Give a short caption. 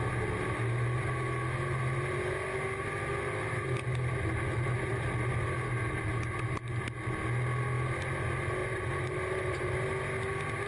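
Dirt-track race car's engine heard from inside the cockpit at racing speed, running loud and steady.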